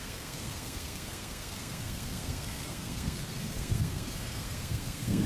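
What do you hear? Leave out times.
Steady rain of a thunderstorm.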